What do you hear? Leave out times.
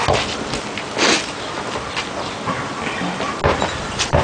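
A basketball on an outdoor hoop and an asphalt driveway: a few sharp thuds as the ball hits the hoop and bounces on the pavement, with sneakers scuffing on the asphalt between them.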